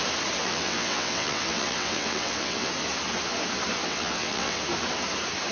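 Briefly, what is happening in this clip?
Steady, even rushing hiss with no pitch, rhythm or breaks.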